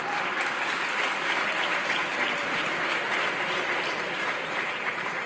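Parliament members applauding, a dense steady clapping that slowly tapers off near the end.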